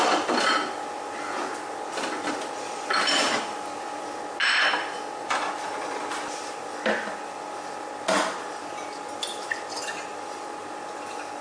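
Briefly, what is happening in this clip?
Coffee-making gear being handled.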